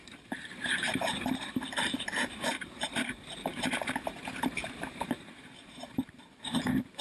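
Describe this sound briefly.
Dog sled pulled by a team of huskies over snow: the runners scraping and the sled frame clattering, with many quick knocks and clicks that rise and fall in strength.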